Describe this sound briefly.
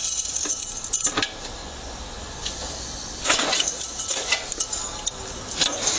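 Automatic feeding rivet machine setting rivets through a brake lining into a brake shoe: a string of sharp metallic clinks and clacks at irregular intervals, sometimes several close together, over the steady low hum of the machine's motor.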